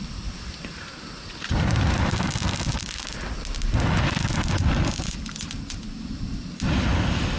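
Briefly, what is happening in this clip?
Air blown through a long metal blow pipe into a wood fire.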